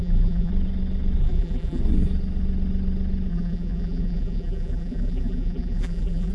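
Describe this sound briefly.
Four-wheel-drive safari jeep driving.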